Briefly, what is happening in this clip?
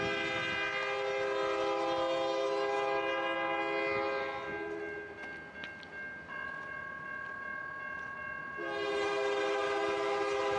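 Norfolk Southern diesel locomotive's air horn sounding a chord in two long blasts.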